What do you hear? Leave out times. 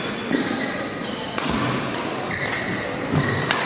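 Badminton rally: several sharp racket hits on the shuttlecock and players' footsteps on the court, echoing in a large hall over the steady noise of play on neighbouring courts.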